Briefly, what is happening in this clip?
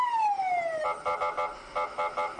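Fire truck's siren sounding a fast yelp, its pitch sweeping rapidly up and down.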